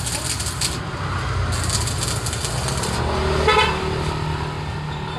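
Arc welder crackling on a steel scooter frame in two stretches, about a second each, in the first half. About three and a half seconds in comes a short horn toot, the loudest sound, over a steady low hum.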